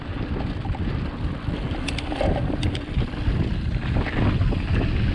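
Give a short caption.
Wind buffeting the microphone over a rough rumble from a mountain bike rolling down a dirt trail.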